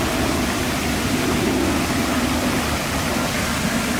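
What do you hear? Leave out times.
Fountain jet spraying steadily, its water splashing down onto the pond surface in a constant hiss.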